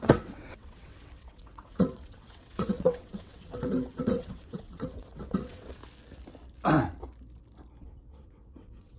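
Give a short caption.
A Samoyed eating boiled chicken from a stainless steel bowl: wet chewing and licking with scattered sharp clicks, alongside gloved hands pulling apart the boiled chicken.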